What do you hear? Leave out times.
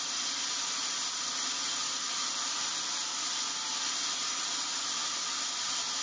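Sawmill machinery running steadily: a constant hiss with a steady hum.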